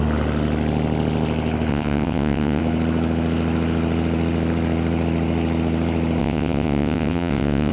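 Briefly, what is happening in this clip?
Caterpillar 3406E diesel pulling a truck loaded to 103,000 lb gross, heard through 6-inch stacks and an Aero Turbine 5050xl muffler.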